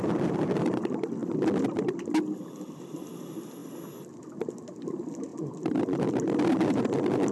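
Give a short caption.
Scuba diver's exhaled bubbles rushing from the regulator, heard through the underwater camera. The bubbles come in several long loud bursts separated by shorter quiet pauses while the diver breathes in.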